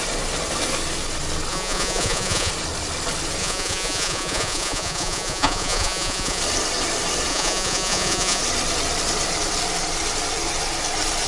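Thick quail gravy boiling in a pot, a steady bubbling hiss, with a single spatula knock against the pot about five and a half seconds in.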